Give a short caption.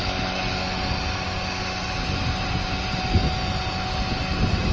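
Align T-Rex 500 electric RC helicopter in flight.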